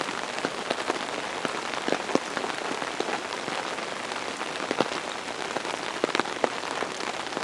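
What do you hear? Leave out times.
Steady rain falling, an even hiss with many sharp ticks of individual drops.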